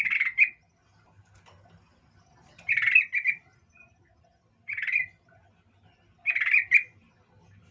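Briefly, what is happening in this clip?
Yellow-vented bulbul calling.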